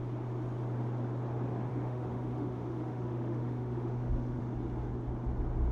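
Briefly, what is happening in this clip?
Motorboat engine running steadily as a low drone, under a hiss of wind and water.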